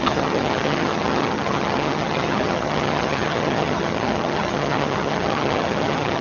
福興村, Ji'an Township - Streams
Streams of sound, Very Hot weather
Zoom H2n MS+XY